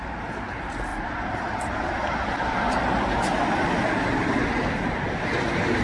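Road traffic noise on a street: a steady rush that grows louder over the first few seconds and then holds.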